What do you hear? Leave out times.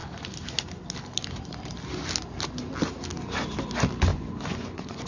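Corrugated cardboard packing rustling and scraping as sediment filter cartridges are pulled out of their box, with plastic wrapping crinkling and irregular clicks. A couple of soft knocks stand out.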